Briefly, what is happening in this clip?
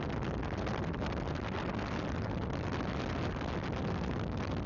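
Strong wind buffeting a phone's microphone held out of a window: a loud, steady, rough rushing.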